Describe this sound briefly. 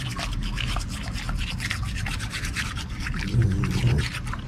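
A toothbrush scrubbing a dog's teeth: a run of quick, scratchy brushing strokes with small wet mouth clicks.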